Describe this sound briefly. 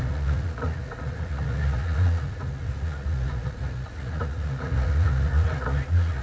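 Race car engine idling, a steady low rumble heard from inside the car.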